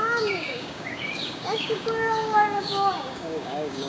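People's voices with long, drawn-out high-pitched calls, and birds chirping.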